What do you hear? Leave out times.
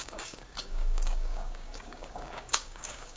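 Close-miked eating sounds of a person chewing chicken biryani eaten by hand: wet chewing and biting into chicken, with many short sharp clicks.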